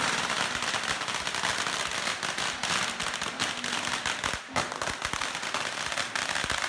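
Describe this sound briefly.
A long string of firecrackers going off in a dense, rapid crackle of sharp bangs.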